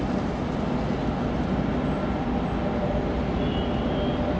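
ChME3 diesel shunting locomotive's six-cylinder diesel engine running as it approaches hauling a freight train: a steady low rumble that grows slightly louder.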